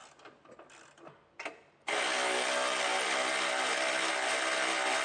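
A hand ratchet clicks faintly for about two seconds. Then a cordless power tool starts suddenly and runs at a steady speed with a whine, spinning an 18 mm nut off a bumper stud.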